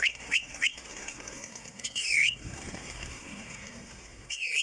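A flock of domestic pigeons flapping their wings as they take off and circle. Over this come three quick, rising high chirps in the first second and two longer high calls that dip and rise again, about two and four and a half seconds in.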